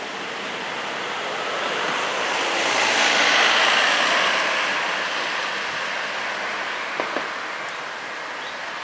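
Road traffic noise: tyres hiss past on the nearer road, swelling to a peak about three and a half seconds in and then fading, with two small knocks near the end.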